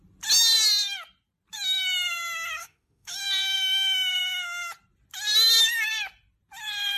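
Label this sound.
cat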